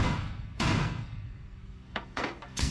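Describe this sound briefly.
Hammer driving nails into wooden roof framing: a couple of blows.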